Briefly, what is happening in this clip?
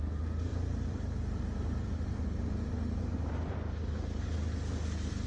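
Can-Am Outlander 1000 ATV's V-twin engine running steadily at trail speed, heard from on board.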